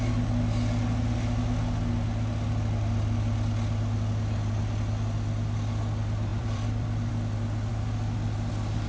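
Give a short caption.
Dynapac road roller's diesel engine running at a steady, even pitch as it drives over the earth subgrade.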